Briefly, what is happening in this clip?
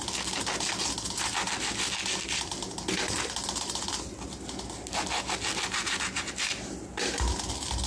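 Serrated knife sawing through the crisp crust of baked choux-dough puffs, in short bursts of quick scratchy strokes, with a few sharp clicks in between.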